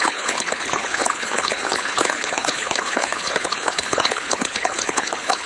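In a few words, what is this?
applause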